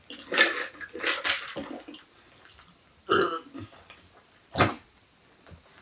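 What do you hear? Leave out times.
A person burping with a mouth full of food during a speed-eating challenge: several short, separate burps and mouth noises.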